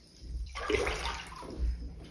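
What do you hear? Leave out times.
Feet wading through standing floodwater.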